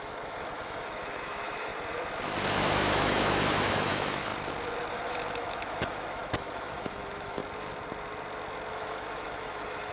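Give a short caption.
Onboard audio from an electric RC glider in flight: a steady hum of several constant tones over a rushing noise.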